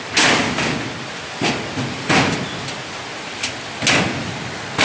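Steel locker door and shelf being handled, giving a series of sharp bangs and clanks: about five loud ones spaced unevenly a second or so apart, with a few lighter knocks between.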